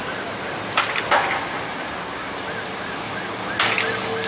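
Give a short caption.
Sharp cracks from the burning boat.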